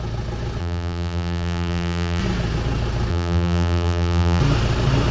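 An off-road vehicle's engine running and growing steadily louder as the vehicle drives closer, over a steady low engine hum.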